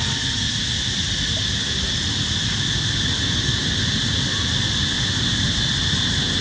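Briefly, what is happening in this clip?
Steady high-pitched drone of a forest insect chorus, unbroken throughout, with a few faint, brief squeaks now and then.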